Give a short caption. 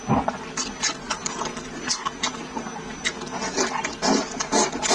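Close-up mouth sounds of a person eating sticky braised pig trotter and wide noodles: irregular wet smacks, clicks and chewing.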